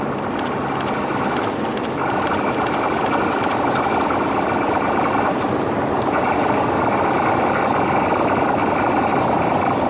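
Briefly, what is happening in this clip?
Rhaetian Railway electric passenger train running toward the listener on a curving viaduct: a steady rumble of wheels on rail growing louder.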